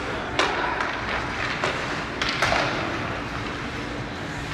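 Ice hockey play in a rink: a steady scrape of skates on the ice with a few sharp clacks of stick and puck, one about half a second in and a cluster near two to two and a half seconds.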